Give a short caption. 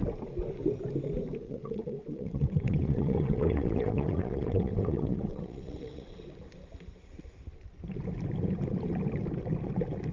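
Scuba diver breathing underwater through a regulator.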